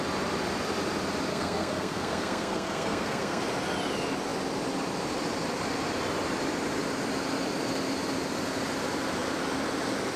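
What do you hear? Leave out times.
Liebherr articulated dump trucks driving on a concrete test track, with steady diesel engine and tyre noise.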